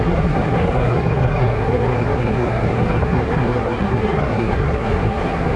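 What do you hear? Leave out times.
Cabin noise of a LiAZ-5250 diesel intercity bus cruising on a highway: a steady engine and drivetrain drone with a whine that drifts slowly up and down in pitch, over road rumble.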